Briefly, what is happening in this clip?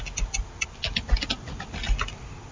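Typing on a computer keyboard.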